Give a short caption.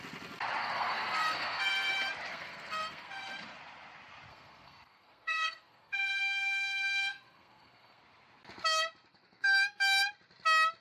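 Horn of a miniature ride-on diesel-outline locomotive sounding over and over: quick short toots that alternate between two notes, with a few longer blasts among them. Stretches of rushing noise with no pitch fall between the toots.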